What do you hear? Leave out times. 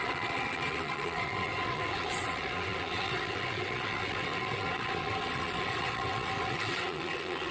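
KiHa 11 diesel railcar with its Cummins engine running under way, heard from on board: a steady engine drone and whine mixed with wheel-on-rail noise.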